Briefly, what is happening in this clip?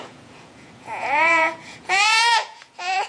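An infant babbling: several short, high-pitched vocal squeals whose pitch rises and falls.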